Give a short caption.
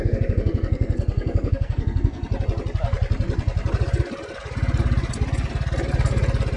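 Royal Enfield Thunderbird 350's single-cylinder engine running under way on a dirt trail, a rapid steady beat. The note dips briefly a few times as the throttle eases off.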